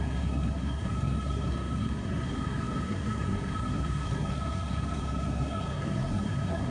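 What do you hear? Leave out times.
Helicopter engine and rotor heard from inside the cockpit, running steadily through lift-off and flight: a heavy low drone under a steady high-pitched whine.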